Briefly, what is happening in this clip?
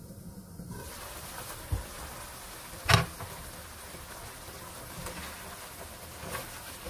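Chicken afritada simmering in tomato sauce in a nonstick pan.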